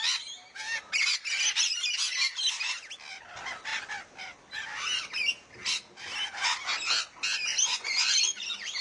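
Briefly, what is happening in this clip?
A flock of rainbow and scaly-breasted lorikeets screeching and chattering without pause, many high calls overlapping, with a couple of brief lulls.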